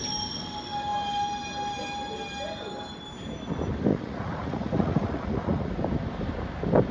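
London Underground S-stock train moving along the platform, giving several steady high whining tones. About three seconds in, this cuts to gusty wind buffeting the microphone over a low rumble of trains.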